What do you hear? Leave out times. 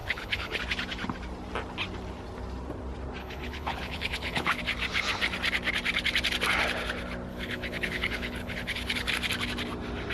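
Hands rubbing crushed horse chestnut leaves together with a little water, working them into a soapy lather. The rubbing comes in three spells of quick strokes.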